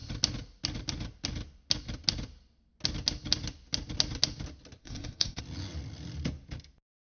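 Typewriter keys clacking in quick irregular runs as text is typed out, with a short pause about two and a half seconds in.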